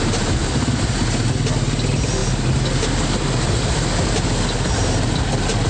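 Motorcycle engine of a tricycle (motorcycle with sidecar) running steadily as it rides through shallow floodwater, with a constant rush of noise over a low engine hum.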